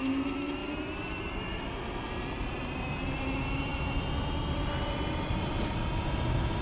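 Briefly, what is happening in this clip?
Dualtron Spider electric scooter's motor whining as it speeds up.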